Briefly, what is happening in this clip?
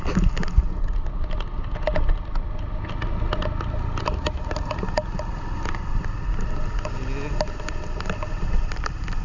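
Motorcycle riding in heavy rain, heard through a GoPro's protective case: a steady muffled rumble of wind and engine, with many raindrops tapping on the case.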